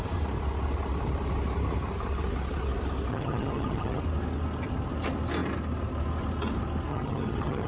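Farm tractor's diesel engine idling steadily, with a few sharp knocks near the middle.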